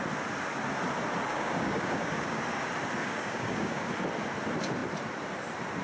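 Tram running along its tracks, heard from inside the car: a steady rumble of wheels on rails and running gear, with a few faint clicks about four and a half seconds in.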